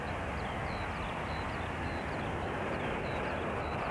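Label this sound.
jet engine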